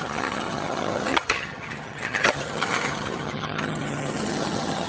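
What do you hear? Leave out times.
Skateboard wheels rolling over an asphalt pump track, a steady rumble broken by a few sharp clacks.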